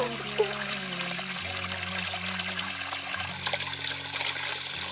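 Water pouring in a steady stream from a bamboo spout and splashing into a shallow pool.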